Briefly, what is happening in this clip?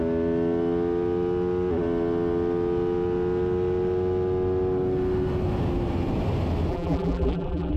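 Aprilia RSV4 1000 RF V4 engine accelerating through the gears.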